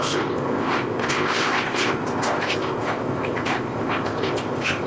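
Potato chips crunching as they are chewed with the mouth closed: irregular crisp crackles, thickest about a second or two in, then sparser.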